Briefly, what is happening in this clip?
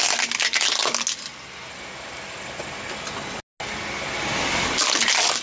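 Plastic toy phone robots cracking and breaking as a car tyre rolls over them on concrete.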